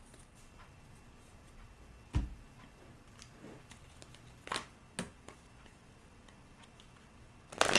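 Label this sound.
playing cards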